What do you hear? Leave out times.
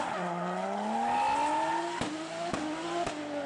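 Drift car sliding through a hairpin, its tyres squealing as the engine revs swing up and down again and again.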